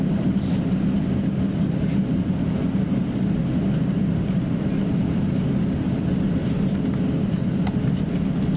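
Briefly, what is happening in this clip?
Cabin noise of an Airbus A350-900 taxiing: a steady low rumble from inside the cabin as the airliner rolls along the taxiway with its engines at idle.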